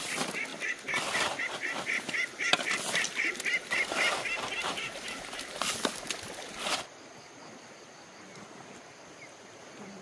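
Ducks calling in a rapid run of quacks, about four a second. About halfway through the sound cuts off suddenly, leaving only a faint steady background.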